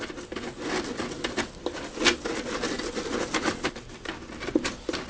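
Granular activated charcoal shifting and crunching inside a mesh bag as hands press and spread it into a fume extractor's filter tank, with the mesh rustling. It is an irregular patter of small clicks, the sharpest a little over one and a half seconds in.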